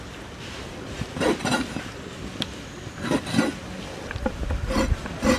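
Large kitchen knife chopping raw chicken offal on a wooden cutting board: a handful of chops, some in quick pairs, a second or two apart.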